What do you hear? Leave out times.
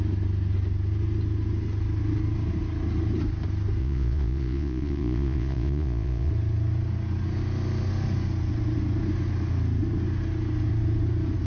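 Side-by-side UTV's engine running steadily as it drives along a dirt trail, heard from inside the cab.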